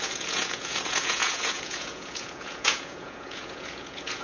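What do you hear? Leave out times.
Westie puppy playing with a crinkly plush toy.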